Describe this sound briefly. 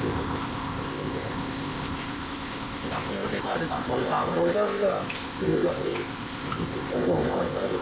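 Insects trilling steadily in the grass, a constant high-pitched two-tone buzz.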